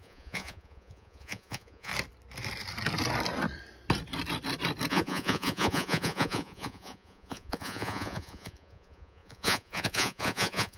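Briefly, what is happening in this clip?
Paint scraper on a long wooden handle pushed hard in rapid repeated strokes along weathered wooden clapboard siding, rasping off old cracked, flaking paint.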